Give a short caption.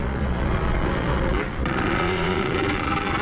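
Yamaha RX-King 135cc two-stroke single on a PK3 exhaust, revving under way.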